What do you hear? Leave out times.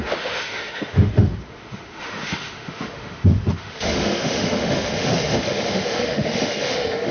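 Gale-force wind and rain on a moored sailboat.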